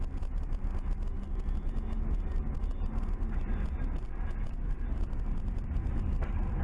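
Car driving, heard from a dashcam inside the cabin: a loud, steady road and engine rumble that cuts in abruptly just after the start, with one sharp knock near the end.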